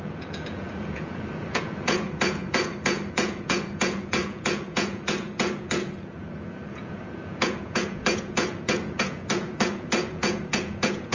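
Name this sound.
hammer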